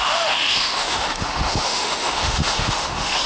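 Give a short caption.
Skis hissing and scraping over hard-packed snow during a run down the slope.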